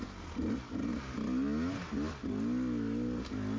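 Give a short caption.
Beta enduro dirt bike's engine recorded from the rider's onboard camera, its revs rising and falling constantly as it is ridden over rough trail, with clatter from the bike.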